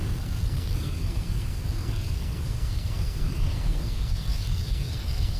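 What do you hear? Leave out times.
Steady low wind rumble on the microphone.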